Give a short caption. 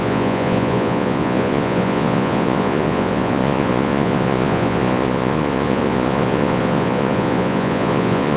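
Steady ambient noise in an enclosed station passageway: an even rushing sound with a faint low hum that fades in and out.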